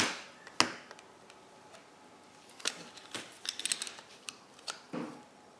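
A few sharp metal clicks and taps from hand tools on a CV joint and axle shaft as a screwdriver works the snap ring. There is a quick run of small clicks a bit before the middle.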